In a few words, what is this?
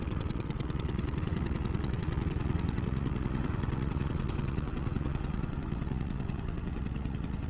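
lawn mower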